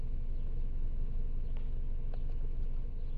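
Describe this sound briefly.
Car engine idling with a steady low hum.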